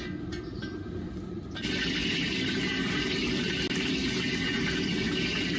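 Steady rushing hiss of an LPG gas burner (bhatti) firing under a wok of heating oil. It gets louder about one and a half seconds in.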